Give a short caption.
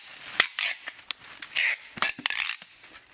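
Packing tape torn off a handheld tape dispenser in repeated rasping rips, short and longer, while cardboard boxes are sealed, with rustling of cardboard, plastic wrap and leaves between the strips.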